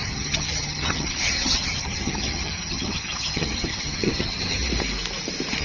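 Footsteps in rubber boots on a dirt path, an uneven run of soft steps, with a low rumble joining about three and a half seconds in.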